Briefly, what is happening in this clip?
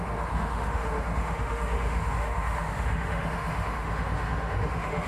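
Boat engine running steadily at sea, a continuous low drone with no change in speed.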